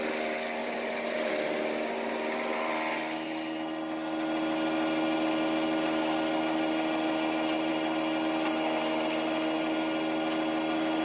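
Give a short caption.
JF 60 Maxxium forage chopper running off a tractor's power take-off, a steady mechanical hum with the tractor engine under it. Rough chopping noise swells and fades as grass stalks are fed in and the chopped forage is blown out the spout.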